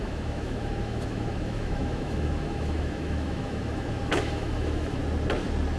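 Steady low mechanical hum of a factory hall, with two sharp knocks a little over a second apart near the end.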